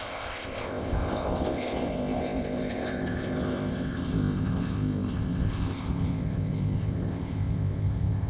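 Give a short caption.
Twin-engine jet airliner taking off at full thrust. The engine noise swells steadily.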